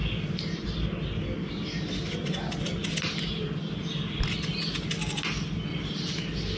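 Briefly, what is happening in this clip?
Scissors cutting through thin orange bladder rubber along a marked line: soft crackly snipping with a few sharp blade clicks.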